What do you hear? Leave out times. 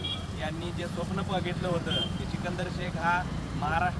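A man speaking in Marathi, with a steady low hum underneath.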